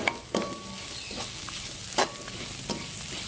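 Chopped onions, dried red chillies and curry leaves frying in oil in a metal kadai, sizzling steadily while a ladle stirs them, scraping against the pan a handful of times.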